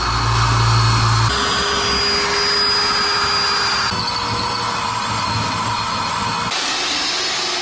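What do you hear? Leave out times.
Corded Milwaukee electric drill running as it drills out spot welds in the steel car body. Its steady motor whine changes pitch abruptly several times.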